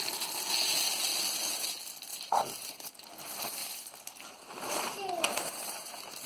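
Chocolate cereal flakes poured into a plastic cereal canister: a rustling, pattering rush, loudest over the first two seconds and then thinning out, with a single sharp knock about two and a half seconds in.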